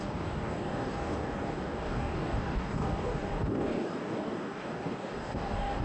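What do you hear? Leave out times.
Boeing 737 MAX 8 jetliner's engines on final approach, heard at a distance as a steady rushing with a faint, steady whine.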